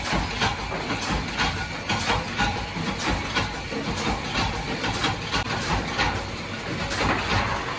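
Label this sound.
machinery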